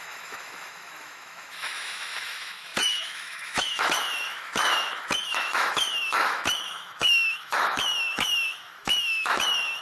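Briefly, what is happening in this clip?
Fuse of a 100-shot Saturn missile battery hissing.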